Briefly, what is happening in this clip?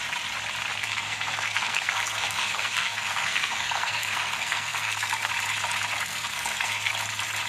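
Whole fish deep-frying in hot oil in a steel wok.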